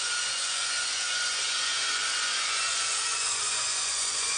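Metal-cutting chop saw blade running through aluminum handrail pipe, a steady high-pitched whine and hiss with the blade in the cut.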